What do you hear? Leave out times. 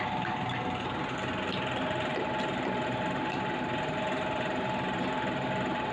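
Scattered light clicks and taps of a plastic toy spoon stirring toy food in a small plastic toy pot, over a steady hum.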